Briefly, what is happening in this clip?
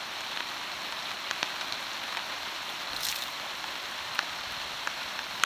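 Steady rain falling, an even hiss with scattered sharp ticks of single larger drops landing.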